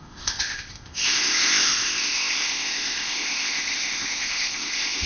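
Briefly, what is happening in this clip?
Aerosol spray-paint can spraying. A few clicks come first.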